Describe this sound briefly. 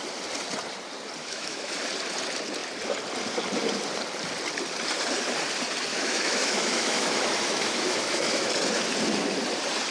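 Sea waves washing against shoreline rocks.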